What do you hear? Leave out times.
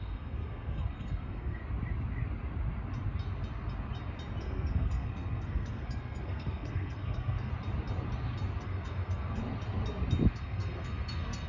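Freight train approaching out of sight: a steady low rumble.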